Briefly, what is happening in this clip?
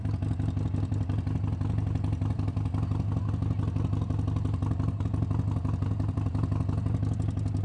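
Harley-Davidson Sportster 72's V-twin engine idling with a rapid, steady beat, heard close from on the bike.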